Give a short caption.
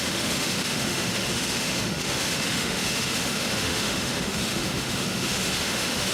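Derecho wind and wind-driven rain blowing hard against a parked Jeep, heard from inside the cabin as a steady, dense rushing noise.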